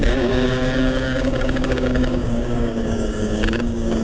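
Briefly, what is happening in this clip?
Yamaha RX-King's two-stroke single-cylinder engine pulling through a gear under acceleration.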